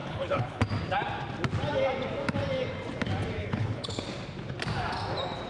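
Basketball being dribbled, a series of sharp bounces on a gym floor, with players' voices and brief high sneaker squeaks from about three and a half seconds in, all echoing in a large sports hall.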